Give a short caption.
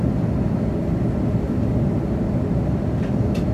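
Steady in-flight cabin noise of an Airbus A330-200 heard from a window seat near the wing and its Pratt & Whitney PW4168A engine: engine and airflow noise with a steady hum.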